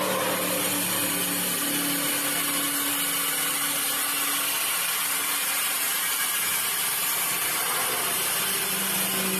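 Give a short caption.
Car lift lowering a car.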